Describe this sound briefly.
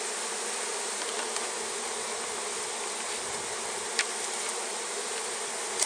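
Steady buzzing drone of a large mass of honeybees flying around their disturbed nest as a feral colony is being cut out, with a few short taps.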